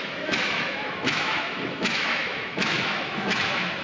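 A series of five sharp cracks about three-quarters of a second apart, each ringing on in the echo of an indoor ice rink: hockey sticks and puck hitting on the ice.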